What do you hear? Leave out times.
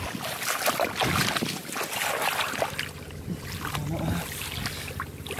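Hands sloshing and squelching in shallow muddy water, groping through mud and rice stalks for catfish, with irregular small splashes and slaps.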